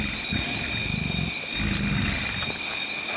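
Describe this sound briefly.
Lions growling and snarling at one another while feeding together on a carcass.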